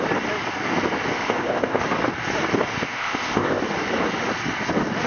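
John Deere 2140 tractor's diesel engine running steadily as it pulls a four-furrow plough through the soil, with wind buffeting the microphone.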